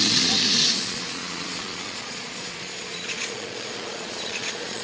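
A steady low hum stops about a second in, leaving quiet outdoor background with a few faint, short high chirps.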